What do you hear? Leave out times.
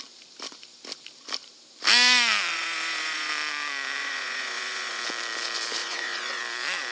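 Redcat Shockwave nitro RC buggy's glow engine: a series of short clicks from starting attempts.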